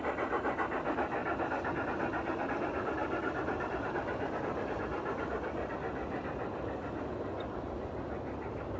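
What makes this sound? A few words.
model locomotive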